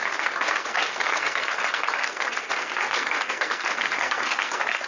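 Audience applauding steadily, many hands clapping at once, then cutting off abruptly at the end.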